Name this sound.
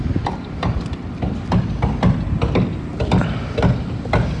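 footsteps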